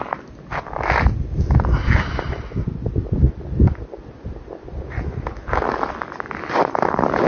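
Footsteps crunching in snow, irregular and fairly faint, mixed with rustling from the phone being handled.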